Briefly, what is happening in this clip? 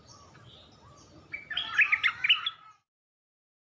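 Caged decoy bulbul singing loud short bursts of rapid notes several times, with many fainter high chirps between them.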